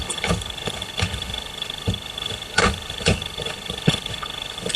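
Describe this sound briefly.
Metal engine parts clicking and knocking as a clutch basket is worked onto the crankshaft of a small motorcycle engine's crankcase.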